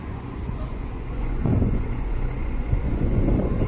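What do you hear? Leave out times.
Diesel bus engines running steadily.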